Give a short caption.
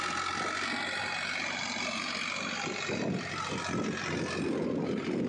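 Farmtrac 60 tractor's three-cylinder diesel engine running steadily under load, pulling a cultivator up a slope of loose soil.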